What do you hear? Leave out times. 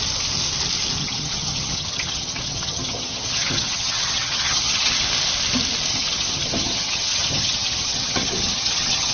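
Spiced eggplant slices frying in hot oil in a pan: a steady, even sizzle.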